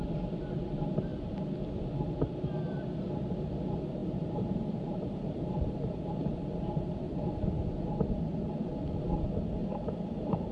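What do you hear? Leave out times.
A steady, muffled low rumbling noise with almost nothing above about 1 kHz and a few faint clicks. It sounds like a faulty audio recording rather than clear sounds from the match.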